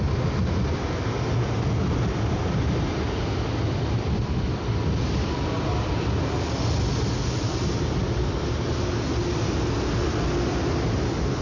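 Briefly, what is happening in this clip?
N700S 9000-series Shinkansen train rolling into the platform on arrival with a low rumble.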